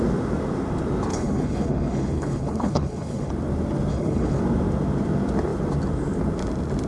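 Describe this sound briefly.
Engine and tyre noise heard inside a moving car's cabin.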